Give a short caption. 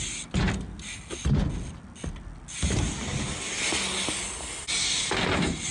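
BMX bike rolling on a concrete skatepark ramp: swells of tyre rumble and scraping, broken by several sharp knocks of the bike hitting the ramp.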